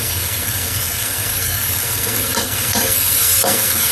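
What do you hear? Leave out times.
Minced pork sizzling in a wok, the hiss growing louder as dark sauce cooks in. There are two single knocks first.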